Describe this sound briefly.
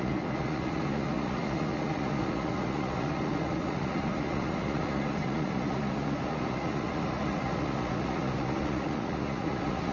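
Boeing 747-400 turbofan engines at climb power just after takeoff, heard inside the cabin over the wing: a steady, loud engine noise with several steady humming tones running through it.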